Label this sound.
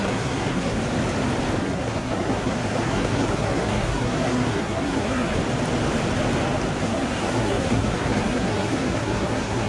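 river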